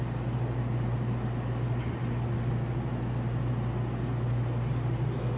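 Steady low hum over a constant background hiss, with no distinct events.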